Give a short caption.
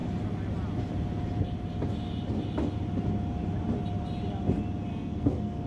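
A moving train heard from inside the coach.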